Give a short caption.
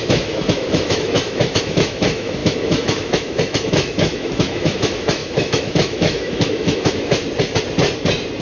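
Passenger train coaches running past on the rails, their wheels clattering in a fast, steady rhythm over the rail joints.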